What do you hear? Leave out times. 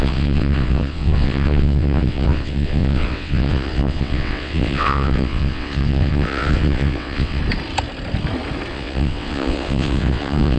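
Mountain bike riding down a dirt enduro trail, with wind buffeting the microphone, tyres rumbling and the bike rattling and knocking over bumps.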